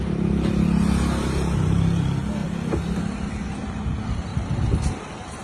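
A parked SUV's engine idling with a steady low hum, which cuts off suddenly about five seconds in as the engine is switched off.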